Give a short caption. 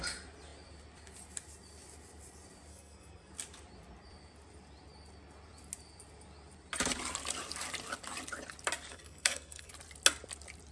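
Metal spoon clinking and scraping against an aluminium pressure cooker while thick mutton curry is scooped out.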